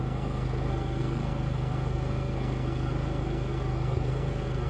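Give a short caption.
Petrol engine of a NorthStar 37-ton log splitter running steadily.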